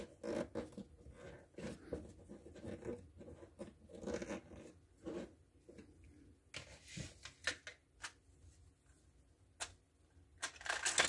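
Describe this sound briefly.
Small plastic pegs clicking and scraping as they are pushed in at an angle and twisted into the plastic storage holders of an Insta Hang tool.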